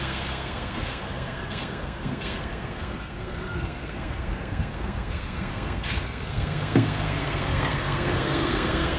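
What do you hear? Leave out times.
City street traffic.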